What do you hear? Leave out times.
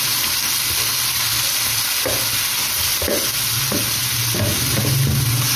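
Raw chicken pieces sizzling as they go into hot ghee, yogurt and fried onion masala in a frying pan.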